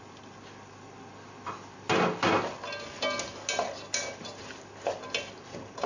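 Chopped carrots and onions sizzling faintly in oil in a pot. About two seconds in come two loud knocks, then a wooden spoon stirs the vegetables with a run of small scrapes and clacks against the pot.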